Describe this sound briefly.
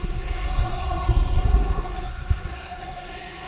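Motor and propeller of a Volantex 757-4 Ranger RC plane in flight.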